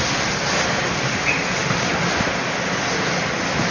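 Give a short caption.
Heavy demolition excavators handling iron scrap: continuous engine and hydraulic noise overlaid with metal grinding, clanking and knocking as the grapples grab steel scrap and drop it into a steel container, with occasional brief high metallic squeals.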